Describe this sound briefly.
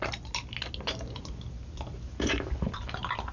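Close-miked chewing of soft, chewy rice cakes in cream sauce, with many small wet mouth clicks and smacks, over a steady low hum.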